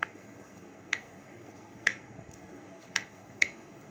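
Plastic spoon clicking against the side of a glass bowl while mixing mashed boiled potato with spices: a series of short sharp clicks at irregular intervals, roughly one a second.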